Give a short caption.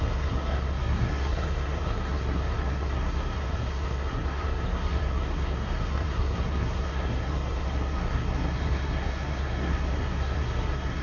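Steady helicopter cabin noise in cruise flight: a deep, even rumble with a few faint, steady whining tones above it.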